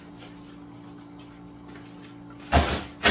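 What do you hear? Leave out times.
A plastic tray of ice being loaded into a pull-out freezer drawer and the drawer slid shut.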